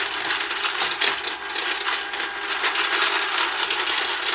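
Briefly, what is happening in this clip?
Hornady case feeder running, 9mm brass cases clattering in its hopper over a steady motor hum, with the Hornady Lock-N-Load AP progressive press being cycled.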